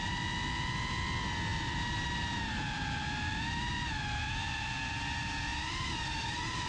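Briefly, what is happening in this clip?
FPV racing quadcopter's motors whining, the pitch dipping and rising as the throttle changes.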